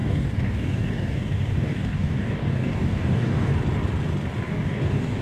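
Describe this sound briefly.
Steady low engine hum, like an engine idling, with no change in level.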